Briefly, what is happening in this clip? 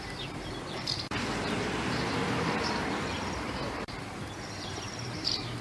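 Small birds chirping in quick, scattered calls over a steady faint outdoor background.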